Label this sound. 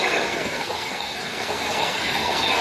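train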